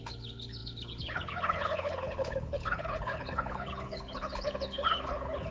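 Wild turkey gobblers gobbling: three rapid, rattling gobbles, about a second and a half apart, partly overlapping as more than one bird calls.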